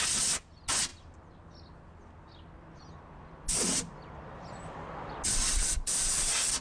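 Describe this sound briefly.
Angle grinder with a cut-off wheel grinding down the flange of a steel head bolt that was binding against the distributor.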